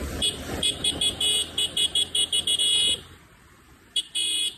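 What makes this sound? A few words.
horn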